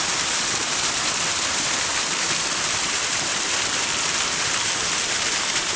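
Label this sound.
stream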